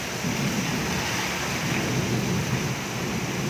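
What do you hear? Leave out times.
Heavy downpour hissing steadily on a flooded street and the stall roofing.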